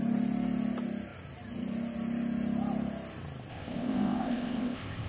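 A motorcycle engine revved in three bursts of about a second each, its pitch staying fairly level.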